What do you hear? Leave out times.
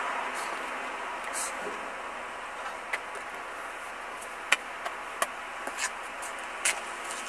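Steady outdoor background noise that slowly fades.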